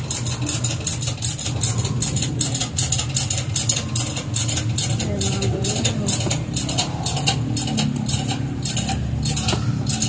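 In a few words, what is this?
computer mouse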